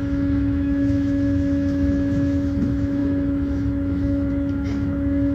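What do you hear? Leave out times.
Cello holding one long, quiet, very steady bowed note, almost pure in tone.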